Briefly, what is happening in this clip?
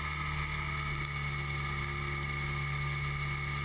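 Weight-shift microlight trike's engine and propeller droning steadily in flight, with slow, slight rises and falls in pitch.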